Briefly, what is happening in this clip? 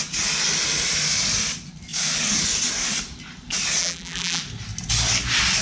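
Aerosol can of black spray paint hissing as a final coat goes onto a plastic mudguard. The spray runs in long passes cut by many brief stops as the nozzle is let go.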